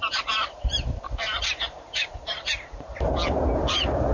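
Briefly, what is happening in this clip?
A flock of birds calling.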